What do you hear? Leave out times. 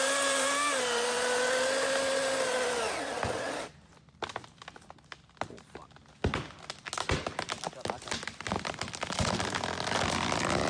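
Greenworks Commercial GS180 cordless electric chainsaw cutting into a large tree trunk, its steady whine dipping in pitch each time the chain bites.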